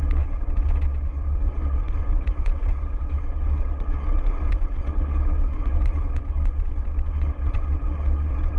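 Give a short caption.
Wind rumbling on the microphone of a bicycle-mounted action camera during a ride along a city street, with frequent sharp clicks and knocks from the mount and the road surface.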